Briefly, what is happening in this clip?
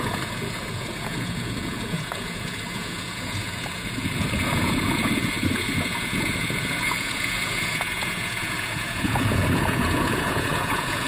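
Scuba diver's regulator breathing underwater.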